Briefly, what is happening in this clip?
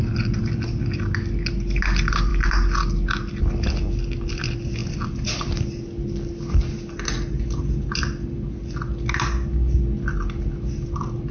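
Puppy eating dry kibble from a plastic bowl.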